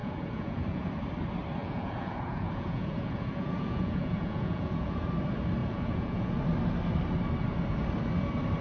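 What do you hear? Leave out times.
Tiller aerial ladder fire truck's diesel engine running steadily.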